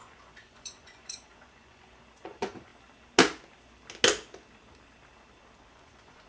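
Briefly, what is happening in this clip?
Plastic food-storage container being closed and handled.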